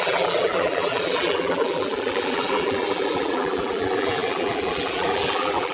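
Radio-controlled SR-71 model jet's turbine engines running at speed as it flies past, a steady rushing jet roar.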